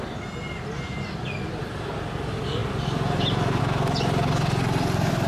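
A motor vehicle's engine hum passing by, swelling from about two and a half seconds in, with short high bird chirps scattered over it.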